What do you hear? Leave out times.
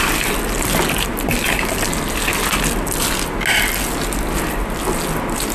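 Raw ground beef mixed with egg and flour being stirred in a bowl.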